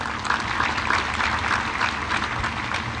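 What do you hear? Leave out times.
Audience applauding.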